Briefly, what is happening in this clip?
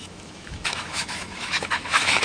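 A metal scrollwork clock frame clanking, rattling and scraping as it is handled and shifted on a wooden slab, in irregular bunches of knocks.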